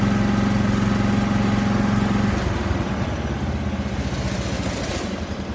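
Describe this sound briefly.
John Deere 216 lawn tractor engine running steadily, with a few brief dips in its note.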